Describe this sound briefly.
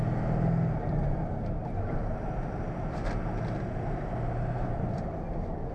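Interior cab sound of a Ford F-350's 6.0-litre Power Stroke V8 turbo diesel pickup driving along, with a steady engine drone mixed with road and tyre noise.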